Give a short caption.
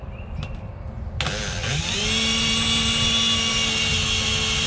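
Cordless drill boring screw holes into a boat's rail.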